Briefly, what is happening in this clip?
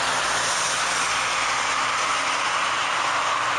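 Steady road traffic noise, a wash of passing vehicles that slowly eases off.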